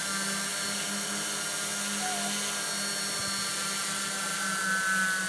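JAF hexacopter's six Digitech X80 brushless motors and 11x5 e-props running steadily as it hovers in GPS loiter: a low propeller hum with a higher motor whine above it.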